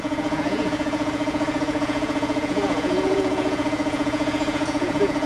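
A small engine running steadily at idle: an even hum with a fast, regular pulse.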